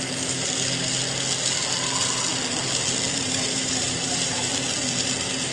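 Glassworking bench torch flame hissing steadily as a glass rod is heated in it, with a steady low hum underneath.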